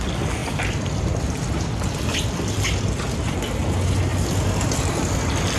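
Steady rain falling on wet pavement, with a few drops tapping close to the microphone, over a faint low rumble that grows a little louder past the middle.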